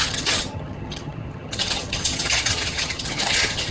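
Foil wrapper of a 2020 Bowman Chrome baseball card pack crinkling and tearing as it is ripped open by hand, in repeated bursts, loudest near the start.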